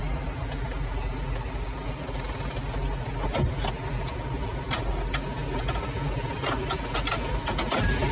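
Honda Odyssey's upper-dashboard storage compartment lid being opened and closed: two sharp clicks about four and a half seconds apart, the second the loudest, with lighter clicks and taps between, over a steady low cabin hum.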